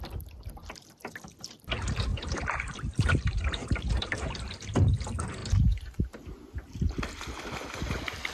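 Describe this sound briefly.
Canoe being paddled across calm water: water trickling and dripping off the paddle and swishing along the hull with each stroke.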